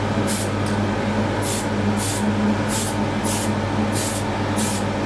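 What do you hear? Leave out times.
Small extractor fan humming steadily while an aerosol can of Tamiya PS-59 polycarbonate paint is shaken.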